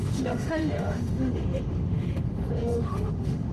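Steady low drone of a passenger jet's cabin in flight, engine and airflow noise, with voices talking over it.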